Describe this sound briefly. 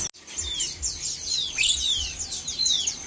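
A cage full of Malaysian pied fantails calling together: many short, falling chirps overlapping.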